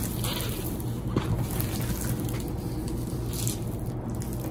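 Hands brushing and smoothing over a large unrolled diamond painting canvas, giving a few soft swishing rustles over a steady low hum.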